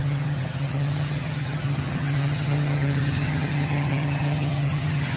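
Engine of a pesticide sprayer running steadily with a low hum, powering a hose-fed spray gun; a slightly higher tone joins about two seconds in.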